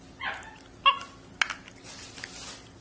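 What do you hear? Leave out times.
Capuchin monkey handling and gnawing a hard red plastic toy egg: scattered sharp clicks and taps of teeth and fingers on the plastic.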